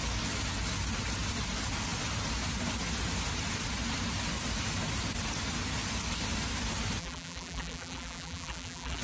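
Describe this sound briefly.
Steady rain falling onto water and grass: an even, constant hiss with a low rumble underneath.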